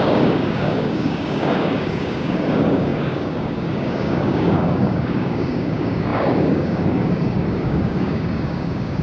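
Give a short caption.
Fixed-wing aircraft engines running.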